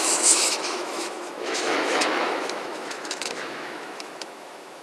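Rustling and scraping handling noise, with sharp clicks in the first second and a swell about two seconds in. It fades after about four seconds to a quiet outdoor background.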